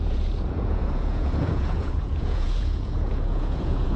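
Seawater churning and splashing against the side of a fishing boat's hull, with steady wind noise on the microphone.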